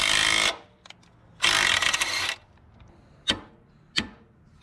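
Cordless impact wrench hammering on a rusted suspension bolt, run back and forth to clean up its threads for reuse. It stops under a second in and then gives a second burst of about a second. Three sharp metal clicks follow, spaced well apart.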